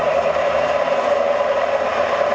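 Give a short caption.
Model helicopter's rotor drive, a small motor and gears, whirring steadily with a fast ratchet-like rattle as the rotor spins.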